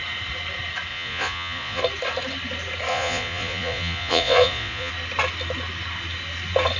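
Scattered light clicks and taps on a rusty metal pan as a kitten paws at a toy in it, the loudest pair about four seconds in.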